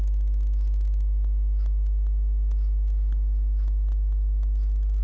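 Steady low electrical mains hum with a ladder of evenly spaced overtones, picked up on the recording line. A few faint clicks come through over it.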